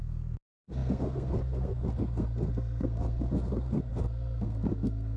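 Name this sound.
jeep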